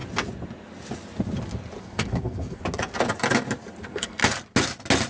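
Claw hammer knocking and prying at a live oyster's shell, trying to crack it open: a string of sharp clicks and knocks, with the three loudest in quick succession near the end.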